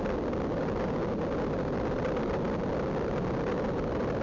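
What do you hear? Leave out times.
Kolb Mark III ultralight's engine and pusher propeller running steadily, a loud dense drone heard from a camera mounted on the wing, with wind blowing across the microphone.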